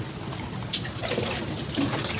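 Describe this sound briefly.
Water splashing and trickling as a plastic dipper scoops and pours water in a stainless steel basin.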